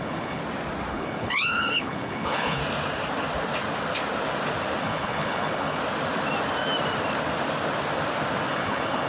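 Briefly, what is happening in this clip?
Stream water rushing steadily over rocks.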